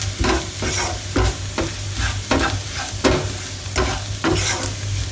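Wooden spatula stirring and scraping around a non-stick wok in irregular strokes, over the sizzle of onions, green chillies and powdered coriander and turmeric sautéing on a low gas flame until the spice powders are cooked through.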